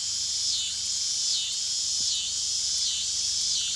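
A steady, high-pitched chorus of insects, pulsing in a regular swell a little more than once a second.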